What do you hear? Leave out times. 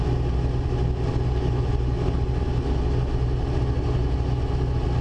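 Combine harvester running steadily while unloading corn through its auger: a continuous low engine drone with a faint steady whine.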